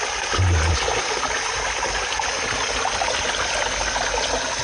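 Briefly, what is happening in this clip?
Shallow stream water trickling and flowing steadily over a constant high-pitched hiss.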